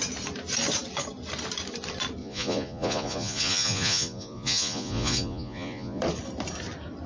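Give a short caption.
Metal hand tools and scrap, spanners and wrenches among them, clinking and clattering as they are shifted by hand while rummaging through a pile. Irregular sharp clinks.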